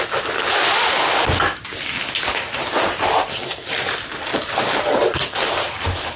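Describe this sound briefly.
Packaging of a diamond painting kit crinkling and rustling as it is handled.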